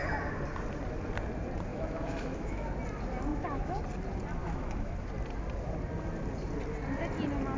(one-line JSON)
{"title": "Ascoli Piceno AP, Italia - wld Piazza Arringo", "date": "2013-07-18 18:41:00", "description": "Piazza Arringo, one of the city's main squares, people stroll and relax\nedirol R-09HR", "latitude": "42.85", "longitude": "13.58", "altitude": "157", "timezone": "Europe/Rome"}